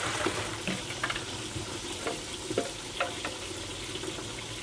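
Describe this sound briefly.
Water splashing and trickling as food is washed by hand in a plastic basin, coming in several separate bursts.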